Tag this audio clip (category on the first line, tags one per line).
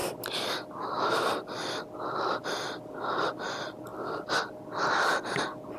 Sound effects > Human sounds and actions
female
female-voice
italian
masturbation
vocal